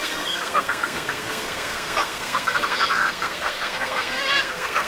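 A seabird colony, many birds calling over one another. There are sliding calls throughout, and a fast rattling chatter from about the middle of the clip. A steady hiss runs underneath.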